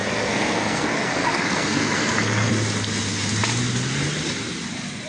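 Pickup truck engine revving under load as it drives away over a rough dirt track, its pitch rising from about halfway through, over a steady rushing noise.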